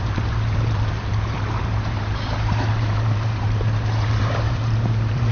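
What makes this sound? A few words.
engine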